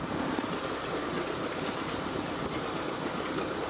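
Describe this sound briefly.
Boat engine running while the boat is underway, with water rushing past and wind buffeting the microphone.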